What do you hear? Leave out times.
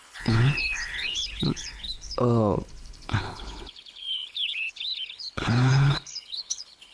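Small birds chirping again and again, with several short wordless voice sounds from a person in between.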